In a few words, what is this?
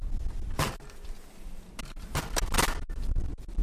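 wind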